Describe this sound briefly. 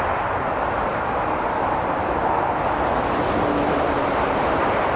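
Steady jet-engine roar of an Air India Boeing 787-8 airliner landing and rolling out on the runway, a loud, even rushing sound that barely changes throughout.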